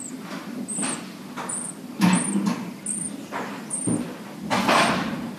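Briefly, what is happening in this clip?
Phoebe nestlings begging from the nest.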